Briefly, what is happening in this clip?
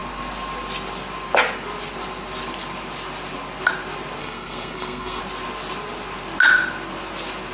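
A pastry brush clinking against a small ceramic bowl of egg white as it is dipped and brushed across cookie dough in a baking pan.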